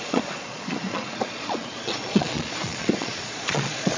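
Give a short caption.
Footsteps and small knocks on a boat's deck while walking.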